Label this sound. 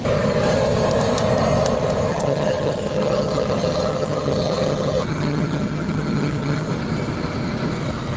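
gas torch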